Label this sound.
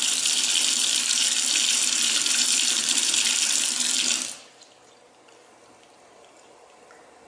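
kitchen faucet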